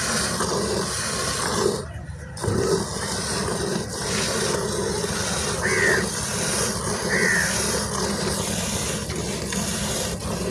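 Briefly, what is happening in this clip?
Water buffalo being milked by hand: faint milk squirts hissing into a steel bucket.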